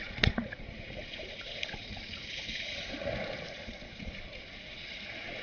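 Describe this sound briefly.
Muffled underwater ambience picked up by a camera held under the sea surface: a faint, even hiss of moving water.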